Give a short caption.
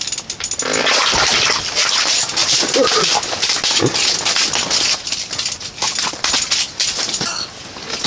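Irregular rustling, clicking and clattering as a small pike is hauled up through the ice hole on a jigging rod and handled.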